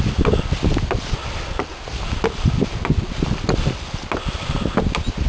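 Footsteps of a person climbing wooden stair treads, a sharp knock about every two-thirds of a second, over a low rumble of wind on the microphone.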